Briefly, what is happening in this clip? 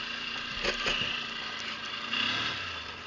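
ATV engine running over snow, ticking over at low speed.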